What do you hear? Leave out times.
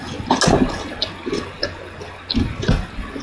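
A person biting into and chewing a crunchy Nesquik Maxi Choco chocolate cereal bar, made of chocolate-coated wheat balls: scattered small crunches and mouth clicks.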